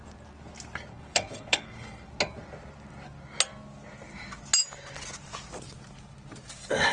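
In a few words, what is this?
wrench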